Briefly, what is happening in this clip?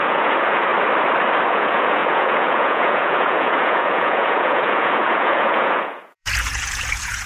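Mountain stream rushing over rocks and small cascades, a steady, even rush of water.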